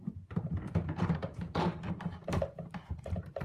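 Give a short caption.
Handling noise from a switched-off Zelmer Wodnik vacuum cleaner's hose and attachments as they are fitted together: irregular clicks and knocks of plastic couplings and the metal extension tube, and rustling of the corrugated hose.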